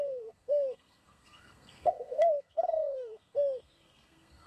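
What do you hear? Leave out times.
Spotted dove cooing.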